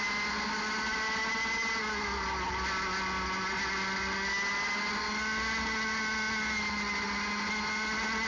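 60cc two-stroke kart engine running at high revs under racing load, around 11,000 to 12,000 rpm. Its pitch dips slightly about two and a half seconds in, then climbs again toward the end.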